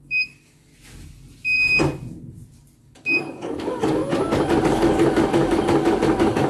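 Control-panel key beeps from a CNY E900 computerised embroidery machine, four short beeps with a longer one in the middle. About three seconds in, the machine starts stitching again with a fast, even needle rhythm as embroidery resumes.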